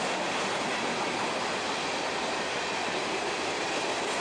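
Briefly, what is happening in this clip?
CSX freight train of open-top hopper cars rolling steadily past close by: a continuous, loud noise of steel wheels running on the rails.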